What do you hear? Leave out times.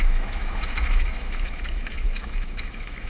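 A downhill mountain bike riding fast down a dirt trail: rushing wind buffeting the camera microphone over the tyres rolling on dirt.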